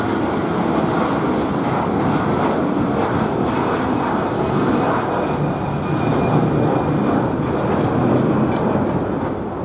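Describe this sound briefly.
Airbus A330 twin-engine jet airliner climbing out after takeoff at takeoff power.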